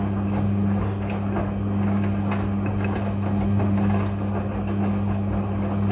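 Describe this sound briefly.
Midea front-loading washing machine tumbling a wash load: a steady motor hum with the drum turning, and clothes and water sloshing and clicking inside.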